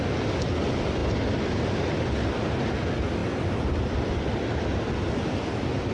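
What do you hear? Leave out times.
Surf washing steadily over a rocky cobble shore, a continuous rush of breaking waves.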